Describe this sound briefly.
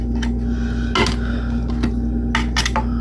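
Knife tip clicking against the blades and metal housing of a manual slap-press food chopper while prying out broccoli stuck in the blades.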